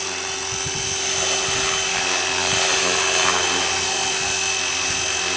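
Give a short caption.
Radio-controlled model helicopter flying, its motor and rotor whine rising and falling in pitch as it manoeuvres.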